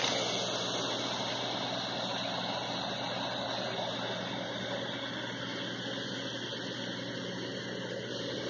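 Baking soda and vinegar fizzing in a glass jar: a steady hiss of gas bubbling off as the reaction runs. A couple of light clicks sound near the start.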